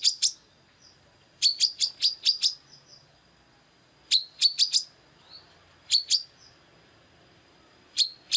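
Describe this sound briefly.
Female brown-throated sunbird (kolibri kelapa) singing vigorously.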